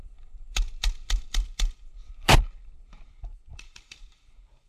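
Paintball marker firing a quick string of five sharp pops, about four a second, then one louder single crack a second later and a few fainter pops near the end.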